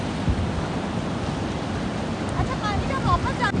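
Sea surf washing in over the sand in a steady rush of noise.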